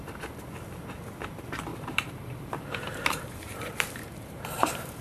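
Light clicks and taps of fingers handling a KST X10 Mini wing servo in its plastic mounting frame, with a handful of sharper clicks in the second half.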